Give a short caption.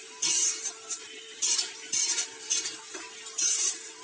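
A steel spatula stirring and scraping a thick spice masala in a metal kadai while the masala sizzles after a splash of water. Frequent sharp scrapes and clicks of the spatula against the pan ride over a steady frying hiss, with a faint steady hum underneath.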